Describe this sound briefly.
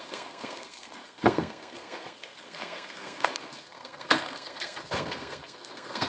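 Scattered knocks and clicks of movement on a tiled floor, a person walking and a dog on a leash.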